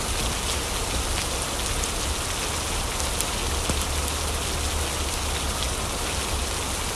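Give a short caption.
Steady rain falling, an ambient rain recording, with a few scattered sharp clicks.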